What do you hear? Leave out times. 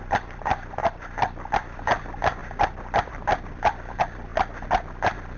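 Friesian horse trotting on a wet paved track.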